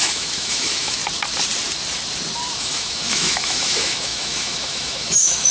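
Dry leaves rustling and crackling as infant macaques scamper and tussle on the leaf litter, with a few short ticks about a second in. Two or three short, high squeaks come a little before the end and are the loudest sounds.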